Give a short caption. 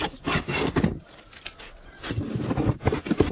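Irregular scraping and rubbing on wood: a string of short noisy strokes with sharp knocks among them.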